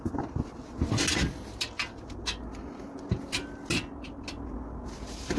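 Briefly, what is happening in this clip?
Intermittent sharp knocks and clicks.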